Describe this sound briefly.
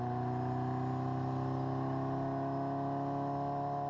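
Ferrari F40's twin-turbo V8 through a Tubi Style exhaust at full throttle.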